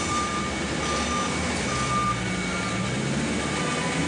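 Propane forklift's engine running as it backs out of a semi trailer, its reversing alarm beeping about once a second over the engine hum.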